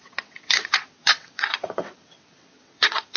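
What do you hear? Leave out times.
Irregular plastic clicks, taps and rattles from a Plarail toy train car being handled.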